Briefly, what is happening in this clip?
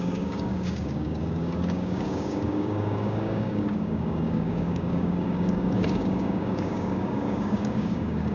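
Car engine and road noise heard from inside the cabin while driving, a steady low hum that drifts slightly up and down in pitch as the speed changes.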